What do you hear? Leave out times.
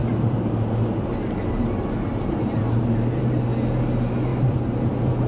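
Steady road and engine noise inside a moving car's cabin.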